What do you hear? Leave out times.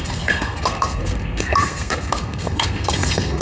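Pickleball rally: paddles strike a plastic pickleball and the ball bounces on the hard court, making a string of sharp pops at uneven intervals.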